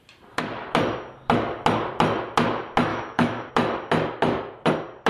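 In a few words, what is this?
mallet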